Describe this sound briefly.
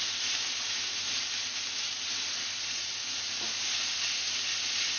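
Thin slices of pork sizzling steadily in a hot nonstick frying pan as they are stir-fried and turned with wooden chopsticks.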